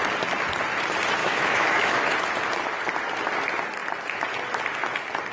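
A congregation applauding, many people clapping at once; the clapping is dense at first and thins to scattered claps over the last couple of seconds.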